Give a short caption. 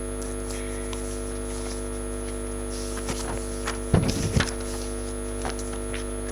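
Steady electrical mains hum from the conference sound system.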